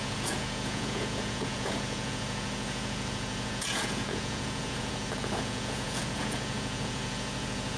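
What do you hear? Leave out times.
Irregular sharp scrapes and knocks, about fifteen in all, from a long-handled garden tool working sand and gravel. A steady low mechanical hum runs underneath.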